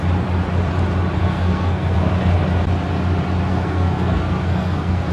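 Steady outdoor ambience by a harbour: an unbroken low rumble of distant traffic and boat engines with a hiss over it.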